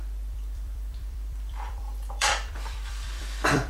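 A single sharp clatter of kitchenware, a utensil or dish striking, a little over halfway through, over a steady low hum; a short voice sound comes near the end.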